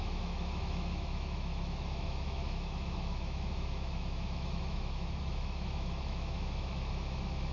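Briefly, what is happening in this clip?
Cessna 172's engine and propeller droning steadily in cruise, heard inside the cabin.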